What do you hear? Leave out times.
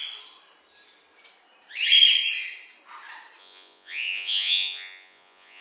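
Parrots calling.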